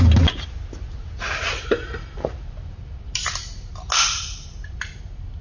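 Drink can being cracked open: a few small clicks and handling sounds, then a sharp crack with a short hiss about three and a half seconds in.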